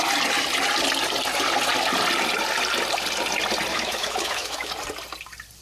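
Sodium carbonate solution being poured from a bucket into a glass aquarium partly full of water, filling an electrolysis bath. The steady splashing pour fades gradually and stops about five and a half seconds in.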